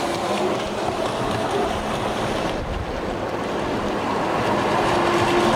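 Rushing river rapids, with the electric water-jet drive of a radio-controlled Thrasher jet boat whining underneath, its pitch wavering as the throttle is feathered.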